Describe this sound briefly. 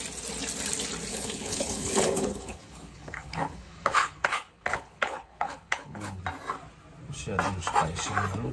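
Kitchen knife chopping green chilli on a wooden cutting board: a few scattered knocks early.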